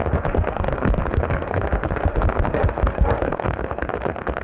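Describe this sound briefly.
Heavy rain striking close to the microphone: a steady, dense crackle of many small hits.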